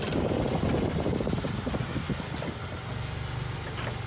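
Pontiac Grand Prix GT's 3.8-litre V6 running at a low idle as the car creeps forward onto the trailer, with scattered clicks and crackles in the first few seconds.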